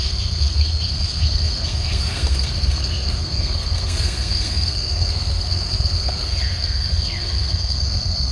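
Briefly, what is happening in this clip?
Insects droning steadily at one high pitch, with a low rumble underneath and a few short clicks and rustles.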